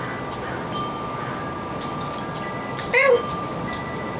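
Siamese cat giving a single short meow about three seconds in, its pitch rising and then falling.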